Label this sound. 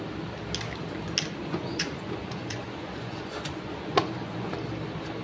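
fruit handling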